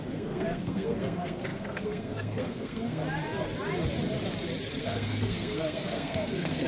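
Background voices of several people talking at once, with no clear words.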